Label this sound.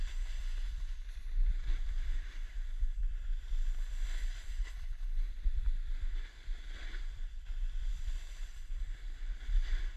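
wind and snow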